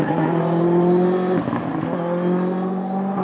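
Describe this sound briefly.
Rally cars driven flat out on a tarmac stage, one after another: each engine revs up, drops in pitch at every gearshift and climbs again as the car accelerates past.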